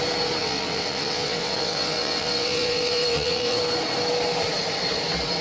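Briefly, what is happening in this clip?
Philips SpeedPro Aqua Plus cordless stick vacuum running with its wet mop head fitted, sucking up dust while it mops the tiled floor with water. A steady motor whine that swells and eases a little as it is pushed back and forth.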